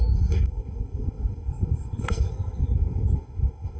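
A golf club striking the ball on a tee shot: one sharp click a little past halfway, over a steady low rumble.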